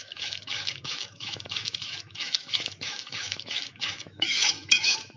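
Metal spoon stirring and scraping a thick curd masala with peas around a metal kadai in quick repeated strokes, a little louder about three-quarters of the way through. It is stirred without pause while the curd cooks into the masala.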